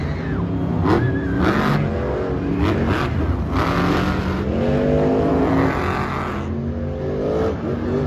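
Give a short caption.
Several monster trucks' supercharged V8 engines revving over and over, their pitch climbing and dropping with each blip of the throttle, over a steady engine din.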